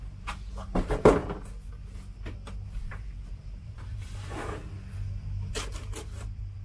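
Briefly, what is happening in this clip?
Cardboard boxes being handled and opened.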